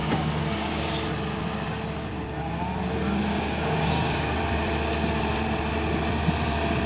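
Volvo EW130 wheeled excavator's diesel engine running steadily under load as it digs and swings its bucket. Near the end there is a brief hiss as a bucketful of soil pours out.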